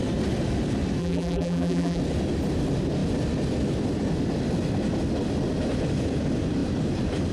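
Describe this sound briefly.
Freight train cars (boxcars, flatcars, gondolas, tank cars) rolling past: a steady rumble and clatter of steel wheels on rail.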